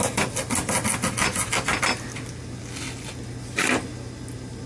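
Quick rasping rubs against a lime's rind, about five a second for two and a half seconds, then one short scrape about three and a half seconds in.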